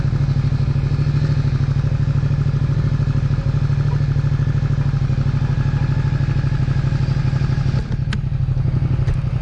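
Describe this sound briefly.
Ducati XDiavel S's 1262 cc Testastretta V-twin engine running steadily under way.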